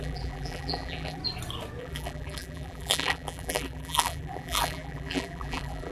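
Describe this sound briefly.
Close-up crinkling of a greasy paper bag of chicharon and crunchy chewing, heard as many small clicks and rustles.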